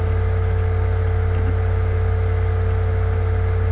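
Steady low electrical hum with a fainter, higher steady tone above it and no other sound.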